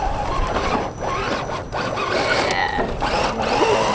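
Small electric motor and geared drivetrain of a 1/10-scale RC crawler truck whirring as it climbs a dirt slope, dropping out briefly a couple of times as the throttle comes on and off.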